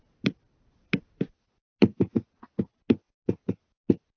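Pen stylus tapping on a tablet while handwriting: a dozen or so short, sharp taps at an uneven pace, with near silence between them.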